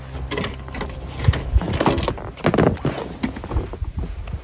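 Handling noise from an angler in a float tube: irregular knocks, clicks and rustles as he moves and works his gear, loudest in the middle.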